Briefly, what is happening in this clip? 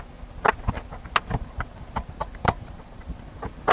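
Irregular sharp clicks and small taps as a screwdriver and small metal hardware work against an AV receiver's amplifier circuit board and heatsink, with about a dozen ticks at uneven spacing.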